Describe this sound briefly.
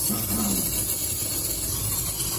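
Steam cleaner jetting a steady hiss of steam onto a refrigerator's iced-up evaporator coils, melting the ice that blocks them.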